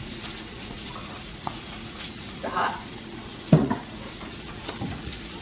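Asparagus spears frying in a pan on a gas stove, a steady sizzling hiss. A single sharp knock about three and a half seconds in.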